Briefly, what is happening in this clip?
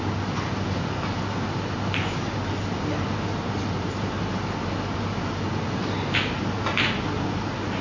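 A snooker shot.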